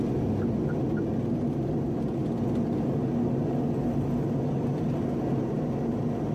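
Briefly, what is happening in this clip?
Cockpit noise of an ATR 72-600 on landing: the twin Pratt & Whitney PW127 turboprops and six-blade propellers give a steady low hum and rumble.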